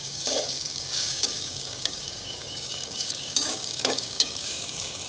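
Chopped tomatoes, green chillies and onions sizzling in hot oil in a steel karahi, stirred with a slotted metal spatula that scrapes and knocks against the pan a few times.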